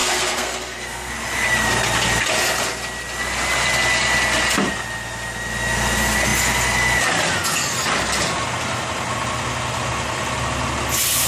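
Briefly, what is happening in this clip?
Automated side-loader garbage truck working at the curb.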